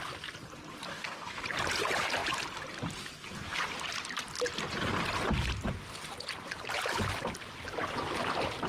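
Kayak paddle strokes close by: a double-bladed paddle dipping and pulling through calm lake water, with splashing and dripping in swells every couple of seconds. A louder low thump comes a little past halfway.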